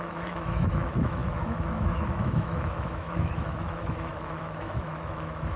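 Wheels rolling along a concrete sidewalk: a low, uneven rumble with small knocks over the surface, under a steady low hum.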